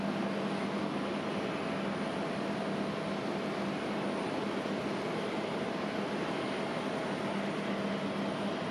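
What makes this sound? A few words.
jet engine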